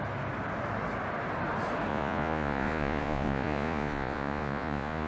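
Street traffic: a steady wash of passing cars' tyre and engine noise.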